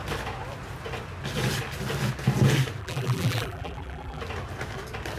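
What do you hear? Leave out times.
Potting mix poured from a plastic tub into a black plastic nursery bag and pressed down by hand: the soil sliding and the thin plastic bag rustling.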